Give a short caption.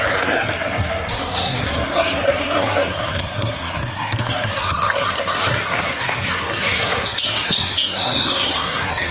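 Basketball bouncing on a hardwood court during play in a large gym, with sharp impacts scattered through, under indistinct talking voices.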